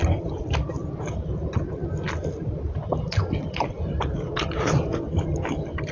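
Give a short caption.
Close-up eating sounds: wet chewing and squishing of rice mixed by hand with fish curry gravy, with many short, irregular wet clicks.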